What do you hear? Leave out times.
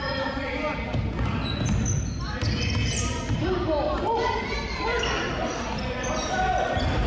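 Basketball bouncing on a hardwood gym floor during play, a scatter of sharp impacts, with players' and spectators' voices echoing in a large gym.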